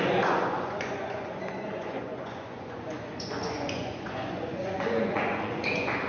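Table tennis rally: the ball is struck back and forth, making sharp clicks off the bats and bouncing on the table, with voices in the background.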